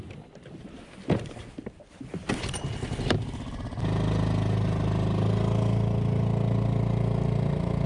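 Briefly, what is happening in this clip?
A small boat's outboard motor runs at a steady speed.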